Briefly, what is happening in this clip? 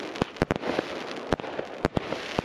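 Consumer firework cake firing: a rapid string of bangs and crackling over a continuous hiss.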